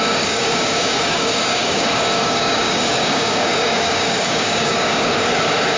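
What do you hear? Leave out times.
F-35A Lightning II's F135 turbofan running at ground idle: a steady jet rush with constant high whines over it.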